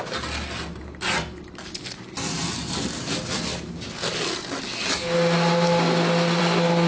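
Blue painter's tape being pulled off the roll and laid along a wooden panel edge: irregular ripping and crackling. About four and a half seconds in, a louder steady hum with a low drone starts and keeps going.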